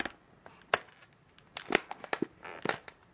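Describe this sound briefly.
Stiff clear plastic blister packaging being handled and pried at: irregular crinkling and crackling, broken by sharp plastic snaps and clicks.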